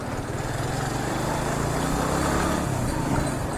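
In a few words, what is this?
motorcycle engine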